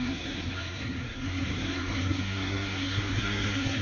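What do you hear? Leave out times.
ATV engine running under throttle, its note rising and falling as the speed changes, over a steady hiss from the tyres through snow and slush.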